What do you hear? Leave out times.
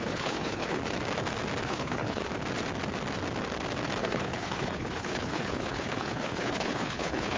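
Steady rumble of a moving vehicle with wind rushing past.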